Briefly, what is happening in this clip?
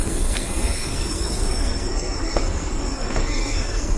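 Insects chirring in the vegetation.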